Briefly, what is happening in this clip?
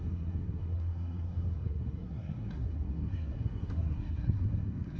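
Detroit DD15 inline-six diesel of a 2019 Western Star 5700XE idling, a steady low drone.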